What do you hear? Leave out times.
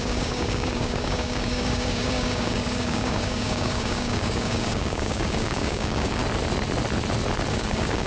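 Motorcycle engine running at a steady cruise, with wind noise over the microphone.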